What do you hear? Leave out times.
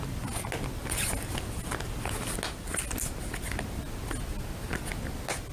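Plastic phone case being fitted onto a smartphone by hand: soft handling rustles broken by a handful of sharp plastic clicks at irregular moments.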